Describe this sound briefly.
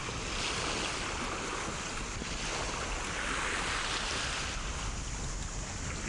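Wind buffeting the microphone over small sea waves washing on a pebble shore.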